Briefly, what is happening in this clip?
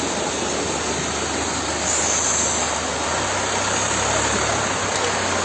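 Fast-flowing muddy floodwater rushing through a street, a steady wash of noise with no breaks.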